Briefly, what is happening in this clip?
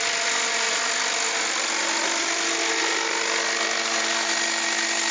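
Giant-scale electric RC scale helicopter (Roban Airwolf 800-size) in flight, its motor and rotor making a steady whine.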